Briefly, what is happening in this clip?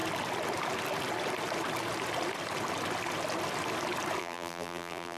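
Running water: a stream trickling steadily, with small splashes flickering through it.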